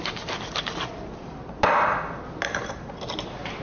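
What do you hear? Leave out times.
Pepper mill grinding pepper over a bowl of shrimp.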